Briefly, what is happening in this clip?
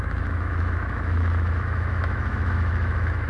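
Predator 212cc single-cylinder four-stroke engine running steadily as an inboard driving a canoe.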